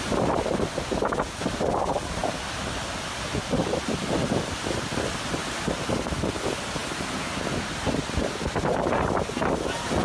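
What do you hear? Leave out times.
Heavy surf breaking and washing in, with wind buffeting the microphone in a steady low rumble; the noise swells and falls with each gust and breaking wave.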